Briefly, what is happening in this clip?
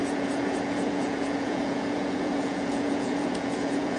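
Electric nail drill (e-file) running at a constant speed with a steady hum, filing gel off fingernails.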